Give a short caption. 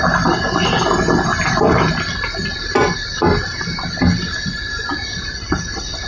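A pan of beef papaitan broth simmering on a gas stove.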